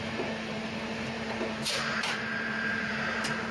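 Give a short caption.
Mori Seiki MH50 horizontal machining centre running with a steady hum.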